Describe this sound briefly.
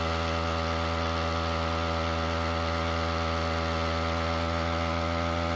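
Small brush-cutter-type engine driving a homemade outboard, running steadily at constant throttle with an even drone.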